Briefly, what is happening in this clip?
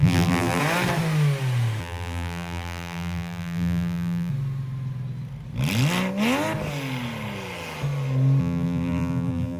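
Porsche 986 Boxster flat-six engine revved in a series of throttle blips through a Soul valved muffler bypass exhaust.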